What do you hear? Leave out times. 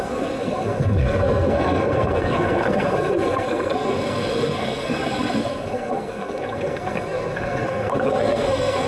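Scuba regulator exhaust bubbles heard underwater.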